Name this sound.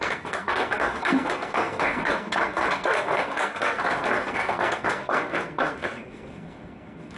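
applause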